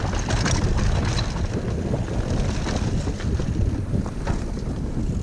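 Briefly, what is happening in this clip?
Mountain bike riding fast down a dirt trail: wind rushing over the rider's action-camera microphone, mixed with tyres on dirt and the bike's rattles and knocks.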